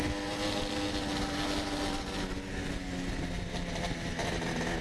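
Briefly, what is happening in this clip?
Two-stroke Vespa scooter engine under way, its pitch climbing as it accelerates and dropping sharply at a gear change. There is a quick throttle blip.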